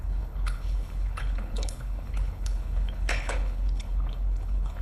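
Chewing a mouthful of shredded chicken salad, with scattered short wet mouth clicks and smacks over a steady low hum.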